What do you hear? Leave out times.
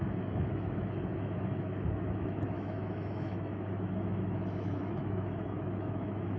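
Steady low rumble and hiss with a constant low hum, unbroken throughout.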